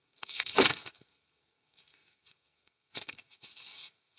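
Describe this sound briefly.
Short rubbing and scraping noises close to the microphone.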